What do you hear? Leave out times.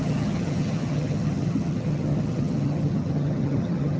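Surf breaking on a beach under steady wind rumbling on the microphone.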